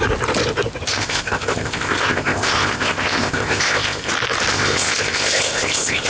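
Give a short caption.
A blue heeler (Australian cattle dog) panting close by, with short rustles and steps on the mulch path.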